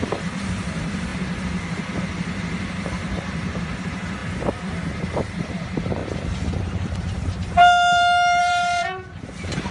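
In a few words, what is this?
train horn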